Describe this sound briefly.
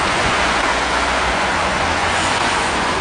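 Road traffic passing along a town street, engines and tyres going by steadily.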